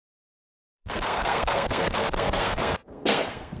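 Rapid gunfire in a sustained burst of about two seconds, roughly six shots a second, cut off abruptly, followed after a short break by a single loud shot that rings out.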